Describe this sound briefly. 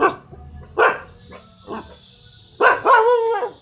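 Puppy barking at a stranger out of fear: about a dozen short, sharp barks at uneven intervals.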